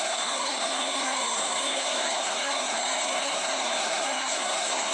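Diesel engine of a Timberjack log skidder running steadily as the machine crawls over rocks on its chained tyres.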